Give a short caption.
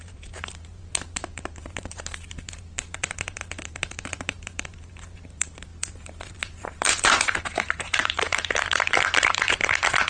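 Kinder Joy eggs' foil-plastic wrappers crinkling and tearing as fingers handle and peel them, with scattered sharp clicks and crackles.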